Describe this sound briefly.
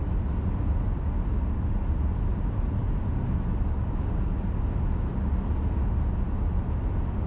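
Steady road noise inside a moving car's cabin at highway speed: a low, even rumble of tyres and engine that holds constant, with a faint steady tone above it.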